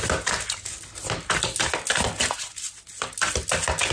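A Santa Muerte tarot deck being shuffled by hand, the cards slapping and clicking against each other in quick, irregular strokes, with a short pause a little before three seconds in.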